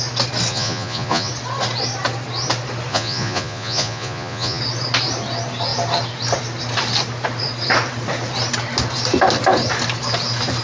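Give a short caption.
Small birds chirping over and over in quick short notes, with scattered sharp clicks and knocks of sticks being handled and laid on a small wood fire, and a faint steady low hum.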